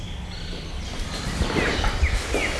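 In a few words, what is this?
bird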